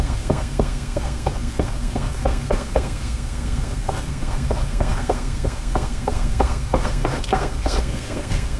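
Pencil scratching on drawing paper in short, quick strokes, a few a second, as lines are sketched in.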